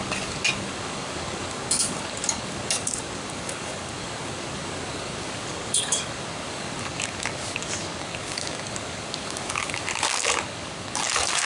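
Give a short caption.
Rustling and crinkling of handled material, with scattered light clicks and knocks.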